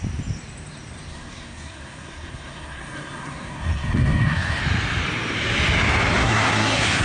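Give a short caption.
A vehicle passing by.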